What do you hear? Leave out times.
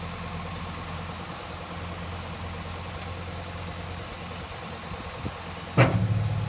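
Mercedes-Benz Unimog road-rail vehicle's diesel engine running steadily as it powers its hydraulic crane.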